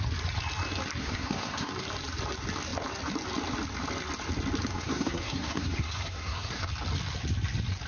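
Heavy rain pouring and water running, a steady rushing noise with a low rumble underneath.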